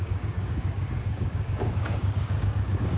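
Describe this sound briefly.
Motorcycle engine rumble mixed with wind noise while riding along a street behind another motorcycle.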